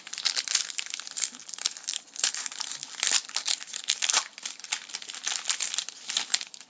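Trading-card pack wrapper crinkling and tearing as it is opened by hand: a dense run of sharp crackles that stops near the end.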